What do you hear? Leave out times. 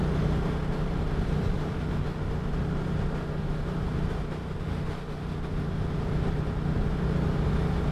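Yamaha MT-07's parallel-twin engine under hard acceleration.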